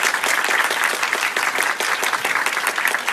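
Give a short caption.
Audience applauding.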